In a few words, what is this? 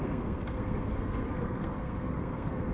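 ambient drone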